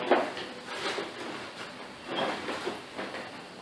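Cardboard shipping box being opened by hand: a few short scraping rustles as the cardboard flaps are pulled back and the box is handled.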